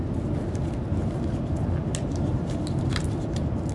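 Latex gloves being pulled onto the hands, giving a few short rubbery snaps and crackles in the second half, over a steady low background rumble.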